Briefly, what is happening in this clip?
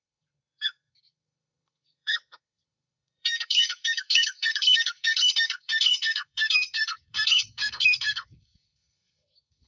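Grey francolin calling. Two single sharp notes.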